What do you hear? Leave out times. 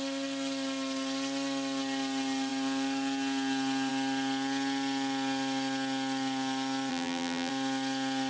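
Multirotor drone's propellers and motors running with a steady, loud buzzing hum.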